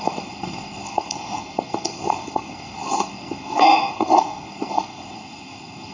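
Light clicks and taps of a spoon and spice containers being handled at a pressure cooker pot as chili powder goes in, with one sharper knock about three and a half seconds in.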